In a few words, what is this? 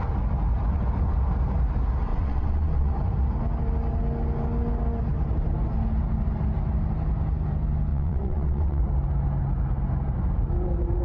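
car engine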